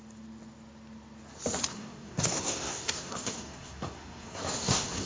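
A fabric suitcase being handled and turned over: rustling of its cloth cover with irregular clicks and knocks from its case and telescoping handle, starting about one and a half seconds in over a steady low hum.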